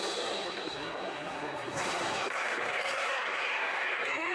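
A single thud about two seconds in, then a small crowd of spectators clapping for about two seconds for a made free throw.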